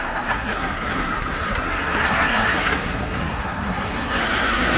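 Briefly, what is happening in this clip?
Cars passing on a snowy road.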